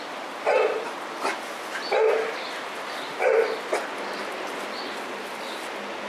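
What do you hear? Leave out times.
Small puppy barking.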